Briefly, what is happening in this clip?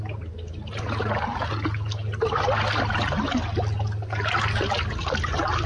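Canoe paddle strokes: the wooden blade dipping and pulling through calm water.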